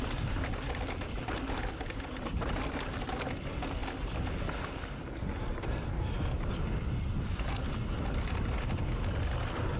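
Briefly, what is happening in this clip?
Wind rushing over an action camera's microphone while a 2021 YT Decoy electric mountain bike rides a rough trail. A steady loud noise is broken by many small knocks and rattles from the tyres and frame.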